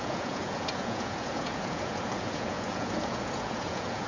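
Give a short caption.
Steady rain falling: an even hiss with scattered sharp drop ticks.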